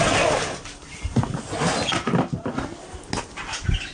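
Plastic DVD cases being handled and put away in a plastic storage bin: a short scraping rustle at the start, then scattered clicks and knocks of cases against each other.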